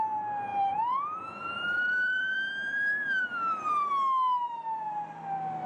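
Loud wailing siren of a fire department SUV. The pitch dips slightly, climbs for about two seconds, then falls slowly over about three seconds.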